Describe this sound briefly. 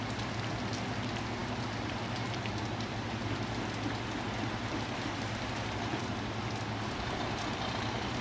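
Steady rain falling on pavement and a wet street, with traffic running.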